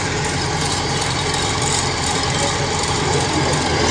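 Diesel engines of Kubota crawler rice combine harvesters running steadily at low revs, a low even hum that grows slightly louder near the end.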